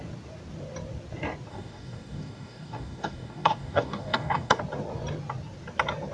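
Ratchet wrench clicking in short, uneven runs as a 16 mm bolt on the gearbox mount bracket is tightened, sparse at first and busier from about halfway. The bolt had worked loose, the cause of the knocking and growl on hard starts.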